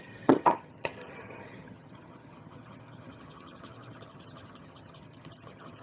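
A Prismacolor marker being picked up and uncapped: a few sharp clicks and knocks in the first second. Then the marker's tip scratches faintly on the coloring-book paper.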